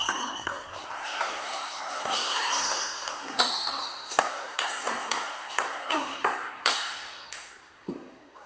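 A table tennis rally: the ball ticks sharply off the bats and the table in a quick, uneven run of about two hits a second, stopping shortly before the end.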